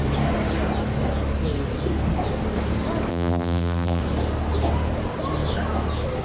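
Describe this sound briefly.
Small birds chirping over and over, with chickens clucking.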